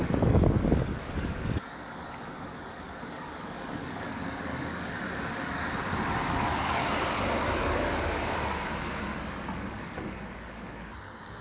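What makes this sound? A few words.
car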